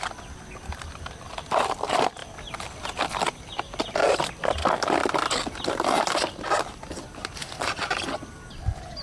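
Layers of a banana plant's stem being peeled apart by hand: crisp tearing and snapping in irregular spells that stop shortly before the end.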